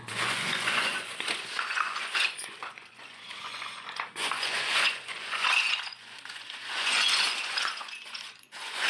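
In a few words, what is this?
clay pots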